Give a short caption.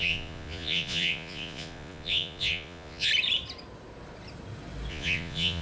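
A flock of budgerigars chirping and chattering.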